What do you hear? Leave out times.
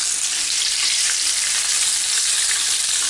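Hot oil sizzling and crackling steadily around pieces of sea bream frying in a pan.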